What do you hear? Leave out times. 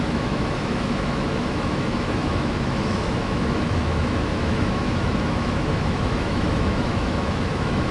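Steady background hum of the gym room.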